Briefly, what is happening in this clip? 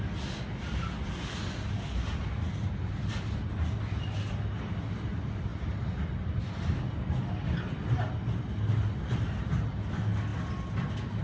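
Container freight train's flat wagons rolling past at steady speed: a continuous low rumble of steel wheels on rail.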